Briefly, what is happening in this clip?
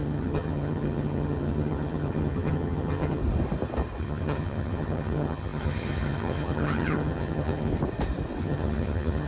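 Inside a railway passenger coach on the move: a steady low rumble of the running gear, with scattered clicks and knocks as the wheels cross the rail joints.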